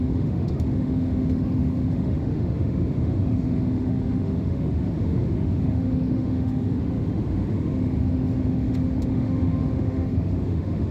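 Steady roar inside a jet airliner's cabin during descent: engine and airflow noise, with a low hum that comes and goes.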